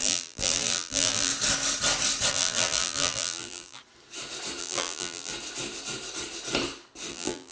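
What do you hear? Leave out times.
Hand wire brush scrubbing rust off an old knife blade on a wooden bench, in runs of fast back-and-forth strokes broken by short pauses.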